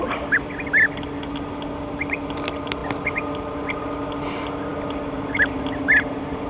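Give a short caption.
European bee-eaters calling: short, sharp calls repeated many times at irregular intervals, over a steady low hum.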